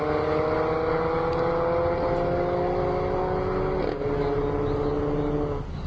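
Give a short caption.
Two Mercedes-AMG A45s' turbocharged four-cylinder engines at full throttle from a standing start.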